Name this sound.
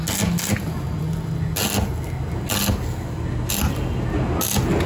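arc welder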